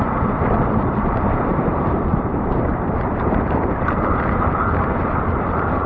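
Wind buffeting the microphone of a fat-tire electric bike moving along an asphalt road, with steady tyre and road rumble. A faint steady whine joins about three and a half seconds in.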